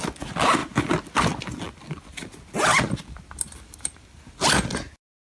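Zipper on a fabric duffel bag being pulled shut in four short pulls, each a brief zip.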